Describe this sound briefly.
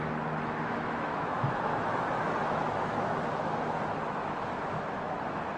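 Distant jet engines of a small twin-engine jet landing and rolling out, a steady broad rush that swells and eases.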